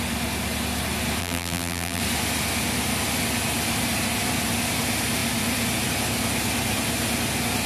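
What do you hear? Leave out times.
Log band saw running steadily while a teak log is fed through the blade on the carriage, over a steady low motor hum.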